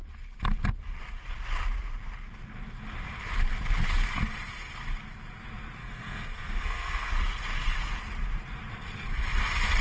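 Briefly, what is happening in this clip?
Skis carving down a groomed race course.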